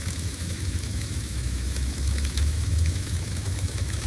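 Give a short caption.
Steady rain falling: an even hiss with fine scattered drop ticks, over a low rumble.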